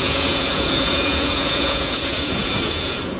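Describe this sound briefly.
Moscow Metro retro train running at speed, its wheels squealing in a high ring for much of the time.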